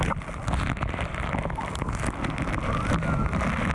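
Heavy waterfall spray pouring down onto the camera and people: a loud, steady rush of falling water and splashing. Faint high wavering sounds show here and there through it.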